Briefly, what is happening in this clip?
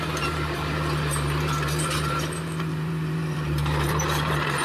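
Komatsu D20P crawler bulldozer's diesel engine running under load, with clanking and rattling from the tracks and stone.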